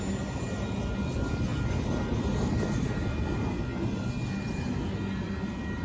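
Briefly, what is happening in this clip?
BNSF double-stack intermodal freight train's cars rolling past, a loud, steady rumble of wheels on rail.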